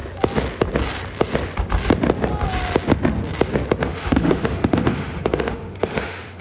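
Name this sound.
fireworks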